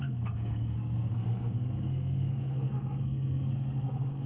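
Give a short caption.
Pickup truck engines held at high revs under heavy load as two trucks pull against each other in a tug of war.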